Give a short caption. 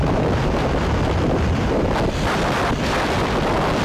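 Loud, steady wind rushing and buffeting over the microphone of a camera carried on a motorcycle riding fast, with no engine note standing out above it.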